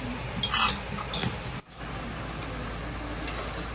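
A metal spoon clinks sharply against an engraved metal serving platter while stew is spooned out, a loud ringing clink about a second in and a lighter one just after.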